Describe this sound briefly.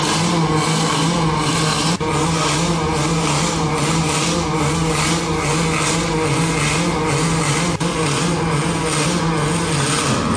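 Robotic arc welding on steel.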